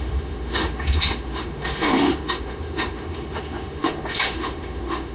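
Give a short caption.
A person slurping up thin cold wheat noodles and chewing.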